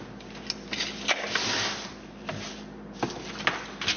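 Workbench handling noises: a strip of blue painter's tape pulled from its roll and torn off, which is the loudest sound, among light clicks and rustles of an aluminum grill mesh sheet being handled and smoothed on the bench, over a low steady hum.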